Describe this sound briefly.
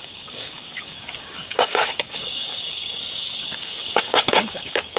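Steel spoon clinking and scraping against a steel pot and plate while rice is served, in clusters of sharp clicks.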